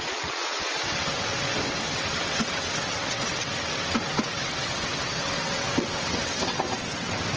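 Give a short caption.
PD2 maize grits milling machine running while it grinds dried corn kernels: a loud, steady mechanical noise with a few sharper clicks now and then.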